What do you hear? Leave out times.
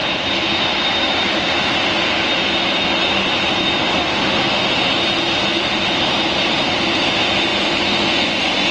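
Boeing 747's four turbofan engines running at taxi power as the jet taxis.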